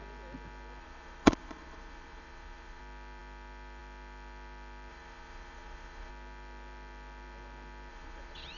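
Steady electrical mains hum with several steady tones under it. There is one sharp click about one and a half seconds in, and a short high chirp near the end.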